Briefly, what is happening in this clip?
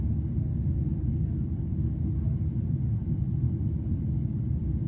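Steady low rumble of an airliner's cabin in flight: engine and airflow noise heard from a window seat, unchanging throughout.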